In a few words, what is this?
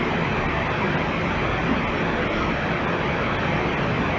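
background noise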